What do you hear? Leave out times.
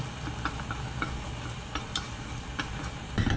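Home cooking sounds: a wooden spatula scraping and stirring noodles in a nonstick pan, and a knife cutting cabbage on a wooden board, with scattered knocks and clicks over a steady low hum.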